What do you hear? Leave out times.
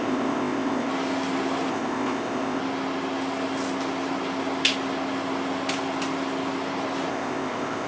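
A steady mechanical hum with one strong constant low tone, and a few brief clicks scattered through it.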